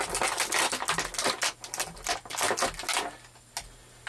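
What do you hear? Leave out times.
Quick, irregular plastic clicks and rustles as a plastic action figure and its packaging are handled.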